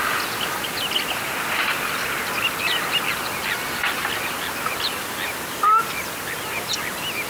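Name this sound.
shelduck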